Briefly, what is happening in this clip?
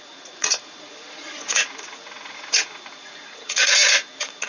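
Pencil scratching on a birch plywood panel in short strokes while marking along a spirit level, with light knocks of the level and tools being handled.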